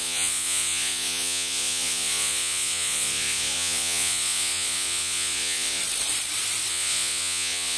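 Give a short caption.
Vibratory bowl feeders of a hex-key and screw packing machine running. Loose steel parts make a steady, dense metallic rattle as they shake in the bowls, over a low hum.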